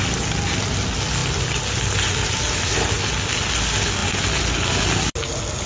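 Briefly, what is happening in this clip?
Small fish sizzling on a wire grill rack over a charcoal fire: a steady hiss with a few light clicks.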